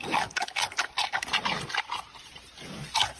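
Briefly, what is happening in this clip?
Giant panda chewing food close to the microphone, a steady rapid run of crunches and bites.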